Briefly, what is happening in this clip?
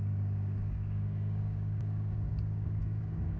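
Car driving on a highway, heard from inside the cabin: a steady drone of engine and tyres on the road.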